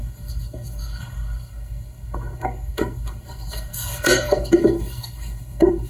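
Metal pulley being worked onto the crankshaft nose at the front of a flathead six engine block: a few sharp metallic clinks and knocks starting after a couple of seconds of quiet, the loudest about four seconds in, with one more near the end.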